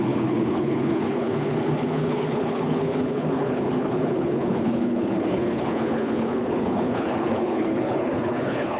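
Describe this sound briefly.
A field of winged dirt-track sprint cars racing, their V8 engines running at high revs in a loud, steady drone that wavers as the cars circle the oval.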